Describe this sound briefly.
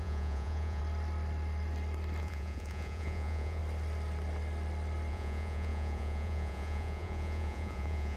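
Small motorboat's engine running steadily under way.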